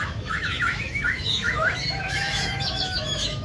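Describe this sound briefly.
Young African grey parrots calling: a run of rapid short squawks and chirps.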